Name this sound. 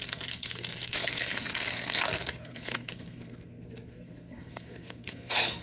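card pack wrapper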